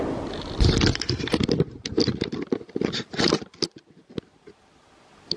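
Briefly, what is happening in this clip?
Handling noise from a handheld camera being moved.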